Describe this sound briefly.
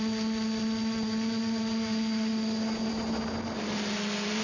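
A small drone's electric motors and propellers running steadily, as heard from its onboard camera.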